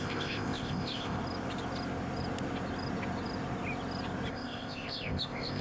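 Small birds chirping: a short high note repeats about twice a second among quick gliding chirps, over a steady low hum.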